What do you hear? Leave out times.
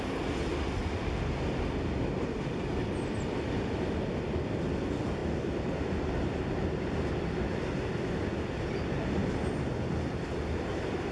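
Freight train of tank wagons and covered goods wagons rolling past close by, its wheels making a steady loud rumbling roar on the rails.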